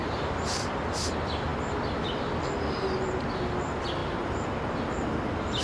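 Birds chirping over a steady background hum of distant traffic, with short hissing sounds in pairs, one pair about half a second in and another near the end.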